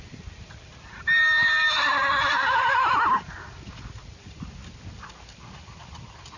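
A horse whinnies once, a quavering call of about two seconds that starts about a second in. Faint hoofbeats on arena sand sound around it.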